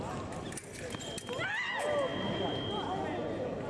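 Electric fencing scoring apparatus sounding one steady high beep for about two seconds, starting about a second in: a touch has registered in a foil bout. Over the beep a fencer gives a loud, high shout that rises and falls, and a few sharp clicks come just before it.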